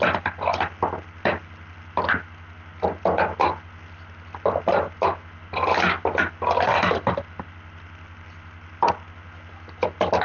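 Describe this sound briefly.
Plastic sport-stacking cups clacking against each other and the tabletop as pyramids are rapidly stacked up and brought down, in quick runs of clacks with short pauses between.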